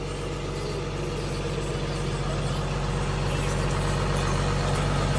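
Farm tractor engine running steadily, heard from inside the cab while pulling an anhydrous ammonia applicator, growing gradually louder.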